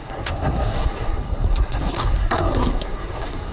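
A small boat under way, its engine giving a steady low rumble with water and wind noise over it. A few irregular knocks and clicks from gear being handled on deck come through it.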